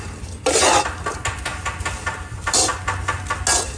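Wooden chopsticks stirring and tossing sugar-coated coconut strips in a non-stick wok: short, irregular scrapes and clacks against the pan as the candied coconut is worked while its sugar dries and crystallizes.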